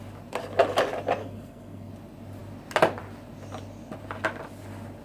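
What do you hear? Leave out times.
Light knocks and clatter of plastic dolls being set down into a plastic toy bathtub.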